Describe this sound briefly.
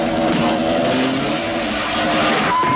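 Motorcycle engines running steadily, their pitch stepping up and down a little a few times.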